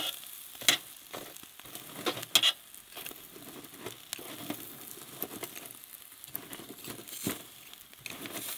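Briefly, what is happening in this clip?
Beef short rib sizzling directly on glowing embers inside a wood-burning stove's firebox.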